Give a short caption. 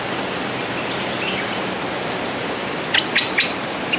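Bulbul calls.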